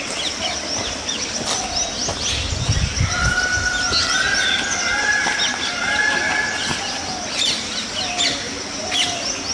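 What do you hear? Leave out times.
Several wild birds chirping and calling over a steady background hiss.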